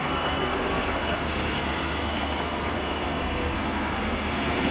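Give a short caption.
Double-deck push-pull S-Bahn train rolling along the platform and past.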